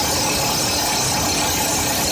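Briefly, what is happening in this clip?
FINE Breaker EX-Drill 300 excavator-mounted hydraulic rock drill hammering rapidly and steadily as it bores down into rock.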